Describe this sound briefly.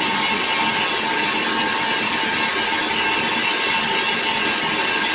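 Small workshop machine tool running steadily, a constant whir with a faint steady whine in it.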